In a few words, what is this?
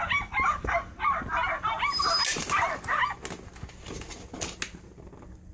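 dog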